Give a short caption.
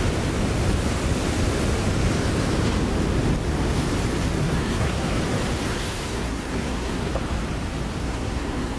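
Ocean surf: waves breaking and washing in as a continuous rush of white water, which swells and eases a few times.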